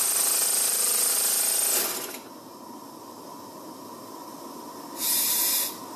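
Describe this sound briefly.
Steam blowing off through a pressure relief valve on a homemade boiler.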